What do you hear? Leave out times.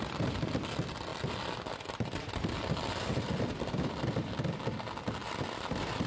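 Kerala temple-festival fireworks (vedikkettu) going off in a continuous barrage: dense rapid crackling of firecrackers mixed with many overlapping heavy booms from aerial shells, with no break.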